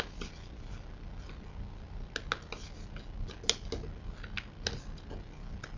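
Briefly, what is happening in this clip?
Origami paper crackling and rustling as it is folded and creased by hand, in irregular sharp crinkles.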